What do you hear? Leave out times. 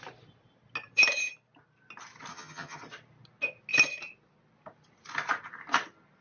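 Clinking and clattering of aluminium coffee capsules in a metal tin and glass jars being handled.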